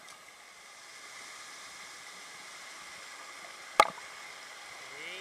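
Steady rush of water from a rock waterfall cascading into a lazy river, with one sharp knock about four seconds in.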